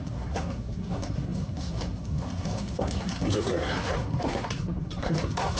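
A small cardboard box being handled and opened: scattered soft clicks and rustles over a steady low hum.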